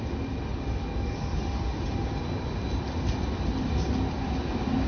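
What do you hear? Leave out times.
Trenord double-deck passenger train rolling along the platform: a steady rumble of wheels and running gear with thin whining tones.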